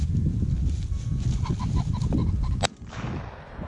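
A rooster pheasant flushes with a few short cackling calls over steady low rumble, then a single shotgun shot cracks out about three seconds in.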